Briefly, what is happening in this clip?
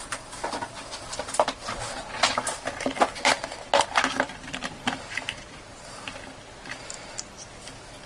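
Clicks and light rattling of a plastic assortment box of heat-shrink tubing being handled and opened.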